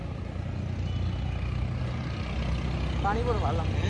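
Low, steady engine rumble of street traffic that grows louder over the first second or two, with a short burst of voice about three seconds in.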